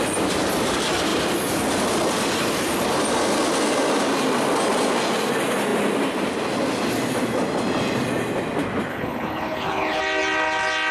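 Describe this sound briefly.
Loaded continuous-welded-rail train rolling past, its steel wheels clattering on the track with a few faint clicks.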